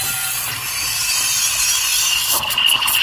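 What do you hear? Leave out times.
Steam wand of a La Sorrentina atomic-style stovetop espresso maker frothing milk in a jug: a low rumble with light clicks.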